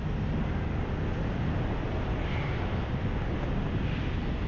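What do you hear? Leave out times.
Road traffic heard with wind on the microphone: a steady rush of engine and road noise, with vehicles swelling past a couple of times.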